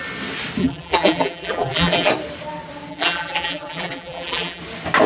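Metal kitchen utensils clinking and knocking several times, some strikes ringing briefly like steel vessels.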